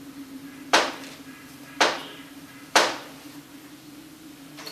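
Three slow, heavy knocks on a wooden door, about a second apart, with a fourth knock near the end, over a steady low hum.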